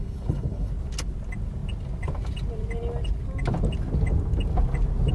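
Car engine and road rumble heard from inside the cabin while the car moves slowly through a car park, with a sharp click about a second in. From about one and a half seconds in, a steady series of short high beeps comes about three times a second.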